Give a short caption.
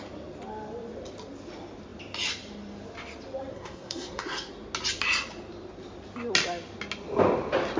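Spoons clinking and scraping against dinner plates as two people eat.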